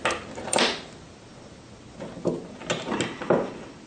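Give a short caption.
Small metal clamps and steel pieces being handled on a workbench.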